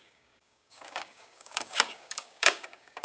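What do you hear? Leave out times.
Plastic action figures knocked together and against a plastic toy playset by hand: irregular clicks, clacks and taps, some in quick clusters, with handling rustle in between.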